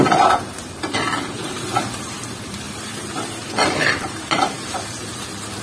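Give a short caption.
Scrambled eggs with sliced sausage and green peppers sizzling in a frying pan as a metal spoon stirs and scrapes through them, with sharper clinks and scrapes of the spoon against the pan now and then.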